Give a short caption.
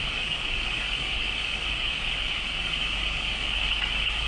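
Steady, shrill, high-pitched drone of insects in the grass, flickering slightly, over a low steady rumble.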